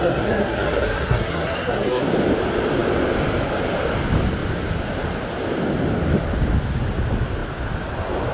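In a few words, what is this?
ocean surf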